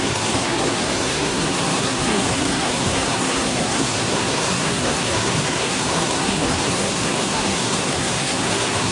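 A tall, multi-tiered waterfall cascading down rock: a loud, steady rush of falling water with no breaks.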